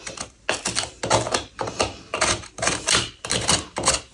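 Flathead screwdriver scraping old, crumbling grout out of the seams between ceramic floor tiles: a run of short, scratchy strokes, two or three a second. The grout is old and rotten, so it comes out easily.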